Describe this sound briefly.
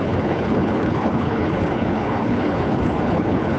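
JR Central 373 series electric train running steadily at speed through a long tunnel, heard from inside the car: a loud, even rumble of wheels on rail and running gear that does not change.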